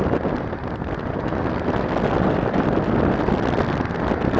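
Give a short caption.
Steady wind buffeting the microphone of a bicycle-mounted Mobius action camera while riding, a loud, even rushing noise.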